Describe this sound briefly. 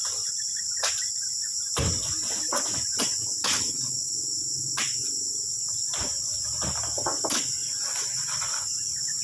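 Steady high-pitched insect chorus, with irregular sharp knocks and thuds as oil palm fruit bunches are speared on spiked poles and tossed into a metal tractor trailer.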